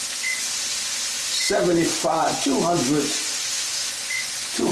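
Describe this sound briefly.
Steaks searing in a large frying pan: a steady, even sizzle.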